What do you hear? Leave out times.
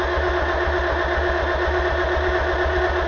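Farmall Cub's four-cylinder engine cranked over by its starter for a compression test on cylinder three: a steady whine over a regular low pulsing of the compression strokes. The cylinder reads only about 30 psi, the worst of the four, a sign of low compression.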